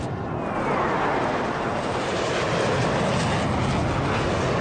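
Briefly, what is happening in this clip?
Jet aircraft noise: a continuous rushing roar that swells and eases several times, like jets passing.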